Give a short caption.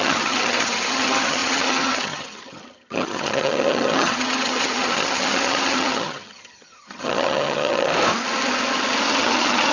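Optimum G2.1 high-speed blender running its preset sauce program on a liquid sauce mix.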